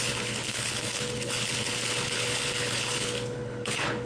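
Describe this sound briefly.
Stick (arc) welder crackling steadily while a weld is run joining a steel post to a steel beam. The arc stops and is struck again several times.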